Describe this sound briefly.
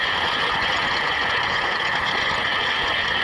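Steady rolling rumble and rattle of a G-scale pump car's wheels on garden-railway track, heard through a camera riding on the car, with a steady high whine over it. A live-steam locomotive pushes the car.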